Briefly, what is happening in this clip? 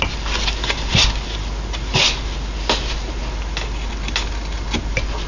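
Flexcut roughing knife slicing basswood (lime) in short, irregular strokes: soft scraping cuts broken by sharp clicks.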